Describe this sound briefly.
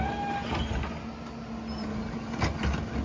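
McNeilus rear-loader garbage truck running at the curb while recycling is tipped into its hopper and packed: diesel engine and packer hydraulics, with clattering knocks and bangs of plastic carts and recyclables.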